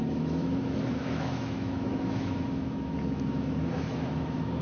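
Suzuki Jimny trial car's engine running steadily.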